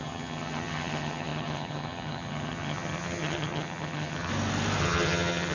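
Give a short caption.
Road traffic passing close by.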